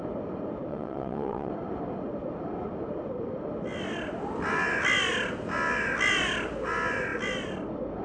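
A crow cawing five times in quick succession, starting about halfway through, with harsh calls roughly two-thirds of a second apart over a steady background noise.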